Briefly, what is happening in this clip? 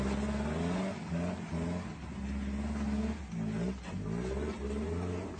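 Four-wheel-drive dual-cab pickup's engine running.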